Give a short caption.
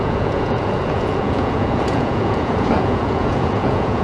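Commuter train heard from inside the car as it pulls away from a station and runs along the line.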